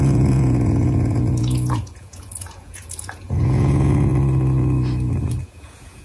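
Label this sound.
dog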